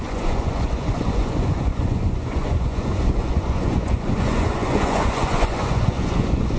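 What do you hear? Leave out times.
Small ocean waves washing in over sand and around rocks, with wind buffeting the microphone in a steady low rumble.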